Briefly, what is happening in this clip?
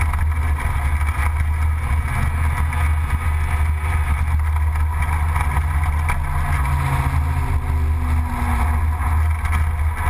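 Gilera Runner 180 scooter's two-stroke single-cylinder engine running steadily at cruising speed while riding, with a constant low drone and rushing road and wind noise.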